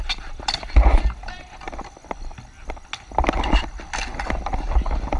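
Dek hockey play on a plastic sport-court surface: running footsteps and sharp, irregular clacks of sticks and the ball on the tiles, with heavy low thumps on the body-worn camera's microphone.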